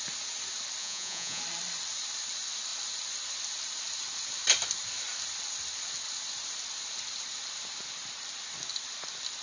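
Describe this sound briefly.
Yeast donuts deep-frying in oil over a low flame, a steady sizzle. A slotted spatula clacks against the wok a few times as the donuts are turned.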